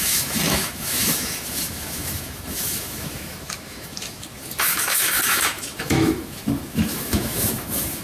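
Paper towel rustling and rubbing against the plastic casing of a Samsung SyncMaster 700s CRT monitor as it is wiped down. There are scattered light taps, with the sharpest knock about six seconds in.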